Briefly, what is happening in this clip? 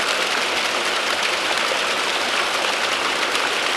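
Small waterfall splashing steadily: an even hiss of falling water that does not change.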